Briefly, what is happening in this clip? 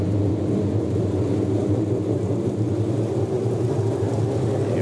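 A pack of TQ midget race cars running together at pace speed, their engines making a steady, even drone.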